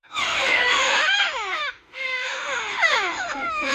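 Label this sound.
parrot chicks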